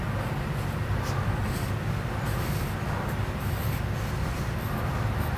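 Pencil scratching across paper in short, intermittent sketching strokes, over a steady low hum of room noise.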